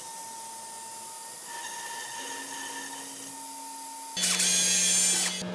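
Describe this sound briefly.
CNC router spindle milling an aluminium plate: a steady whine over harsh cutting noise.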